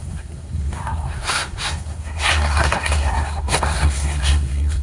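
Paper rustling as a page of a hardcover picture book is turned: a few soft, brief swishes.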